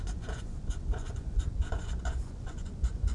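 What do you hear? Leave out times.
Felt-tip marker writing on paper: a run of short, separate scratchy strokes as words are written out, over a low background rumble.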